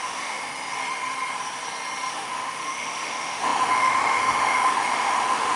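Handheld hot-air dryer blowing steadily over wet alcohol-dye swatches on paper to dry them, with a steady hum under the rush of air. It gets clearly louder a little past halfway through.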